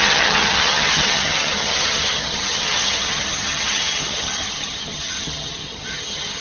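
Water hitting hot oil, golden fried onions and cumin in a large aluminium pot, hissing and sizzling hard as it turns to steam. The hiss is loudest at first and slowly dies down as the pot is stirred with a wooden paddle.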